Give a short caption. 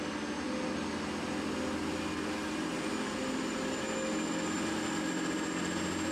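TransPennine Express Class 185 diesel multiple unit running along the station platform.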